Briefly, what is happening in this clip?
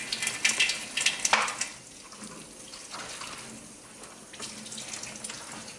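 Kitchen tap running into a sink while dishes are washed.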